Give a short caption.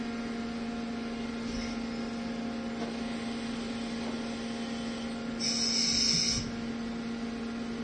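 Mori Seiki SL-80 CNC lathe powering up.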